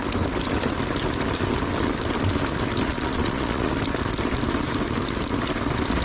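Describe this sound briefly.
Steady rain: a constant hiss with a dense patter of drops.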